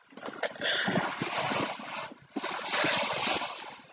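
Hands rubbing and sliding over a cardboard advent calendar box, a scraping rustle in two stretches with a short break between them.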